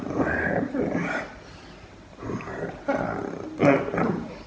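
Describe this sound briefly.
A man's voice making wordless vocal sounds in two stretches of short bursts.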